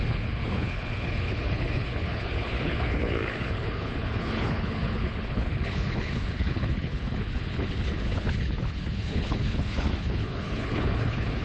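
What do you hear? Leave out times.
Motor scooter riding along the road: steady wind rush on the handlebar-mounted action camera's microphone over the engine and road noise.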